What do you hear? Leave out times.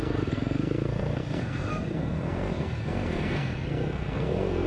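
Off-road motorcycle engines revving up and down again and again as dirt bikes pass close by on the trail, over a steady low rumble.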